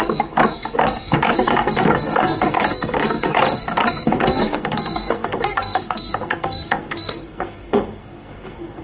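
Moulinex Clickchef cooking robot's control dial being turned step by step to set the timer: a quick run of clicks, each with a short high beep. It stops about seven seconds in, with one last click near eight seconds.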